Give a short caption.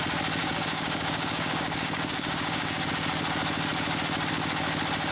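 Band sawmill running, its vertical blade cutting lengthwise through a rain tree (trembesi) log over the steady drone of the mill's machinery. A high hiss comes and goes over the run of the cut.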